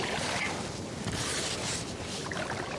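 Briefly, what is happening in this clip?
Shallow lake water swishing and sloshing around a person's legs as he wades, faint and irregular.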